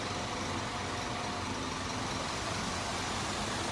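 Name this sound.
bus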